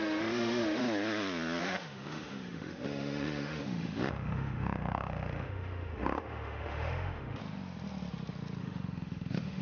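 Dirt bike engines revving as they ride a dirt track, heard in short clips cut together. First one bike's engine rises and falls in pitch with the throttle; about one and a half seconds in it cuts to another stretch of engine sound. Then it cuts to a lower engine rumble with a few knocks and clatter.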